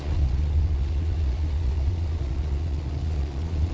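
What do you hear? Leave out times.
Inside the cabin of a carbureted 1999 Toyota Kijang LGX driving through flood water in heavy rain.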